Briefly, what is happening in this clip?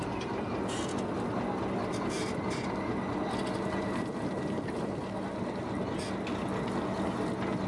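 Fishing boat's engine running with a steady drone, with scattered knocks and clatter of gear on deck.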